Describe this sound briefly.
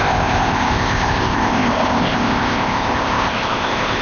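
Road traffic.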